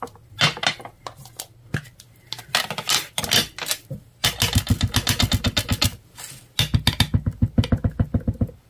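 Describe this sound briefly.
A stamp being inked on a Memento ink pad.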